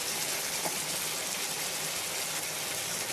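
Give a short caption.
Soya chunks and spice paste frying in a pan with a steady sizzle.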